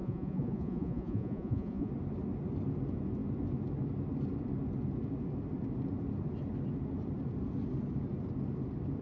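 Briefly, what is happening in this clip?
Steady cabin drone of a Boeing 737-900ER in flight, its CFM56 turbofan and the airflow heard from a window seat over the wing.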